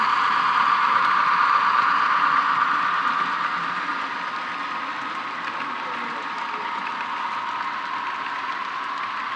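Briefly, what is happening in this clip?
HO-scale model freight train rolling past.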